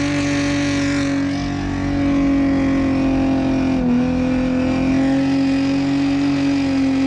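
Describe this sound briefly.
Car engine held at high revs through a burnout, heard from inside the cabin. The pitch stays nearly level, with several brief dips as the throttle is eased and picked up again, over the hiss of spinning tyres.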